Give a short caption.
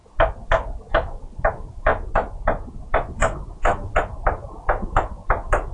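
Writing on a board by hand.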